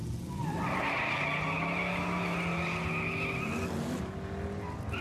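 NASCAR-style stock car revving and spinning its tyres on tarmac: the engine rises and then holds under a steady high tyre squeal that lasts about three seconds, and a short squeal follows near the end.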